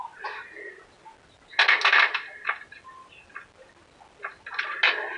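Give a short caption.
Small hard objects clicking and tapping: a makeup brush and palette being handled on a bathroom counter.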